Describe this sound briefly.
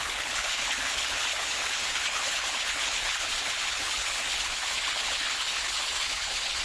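Steady rush of running water.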